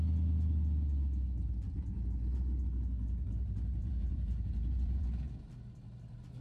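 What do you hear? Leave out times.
A car engine running loud and close, its exhaust pulsing low.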